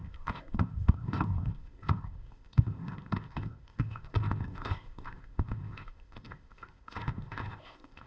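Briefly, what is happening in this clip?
Kayak paddling with a double-bladed paddle, picked up by a chest-strapped camera.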